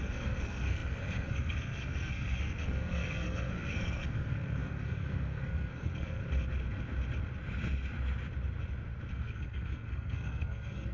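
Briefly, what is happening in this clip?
Kawasaki ER-6n's 649 cc parallel-twin engine running at high highway speed, with heavy wind rush over the camera microphone. The engine note drifts slightly as the bike eases off from about 160 to about 130 km/h.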